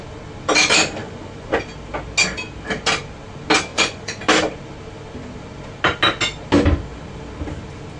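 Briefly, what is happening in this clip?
Kitchenware clattering at a wok: a wok lid, chopsticks and a bowl knocking and clinking against the pan and each other in a run of sharp, irregular clinks and knocks, some in quick clusters.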